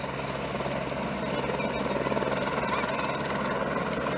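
Firefighting helicopter's rotor and engine, a loud steady rapid beating, as it comes down low over the river to fill its slung water bucket.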